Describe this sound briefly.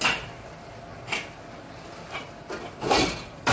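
Metal ladle clanging against a wok during stir-frying.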